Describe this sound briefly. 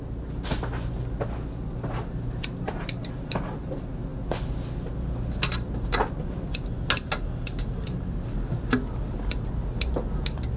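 Kitchen clatter of utensils and trays.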